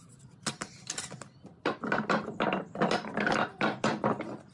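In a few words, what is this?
wooden boards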